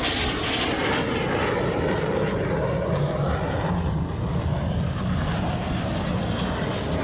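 BAE Hawk T1 jets of the Red Arrows flying past low, their jet engines loud and steady throughout.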